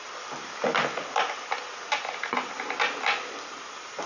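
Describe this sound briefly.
Irregular small metallic clicks and taps of a screwdriver working the bottom-cover screws out of a Pinebook Pro laptop. The tool ticks against the screw heads and the case.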